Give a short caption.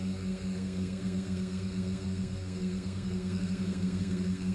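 Tricopter's electric motors and propellers droning steadily as heard from its onboard camera.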